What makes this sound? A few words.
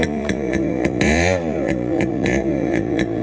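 motorcycle engine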